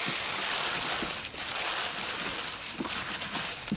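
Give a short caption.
Raw chicken pieces being dredged in flour by hands in thin plastic gloves in a metal tray: continuous rustling and crinkling of the gloves and flour, with a few sharp clicks.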